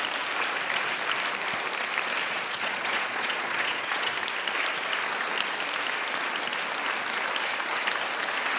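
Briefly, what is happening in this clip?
Audience applauding in a steady, unbroken round of clapping.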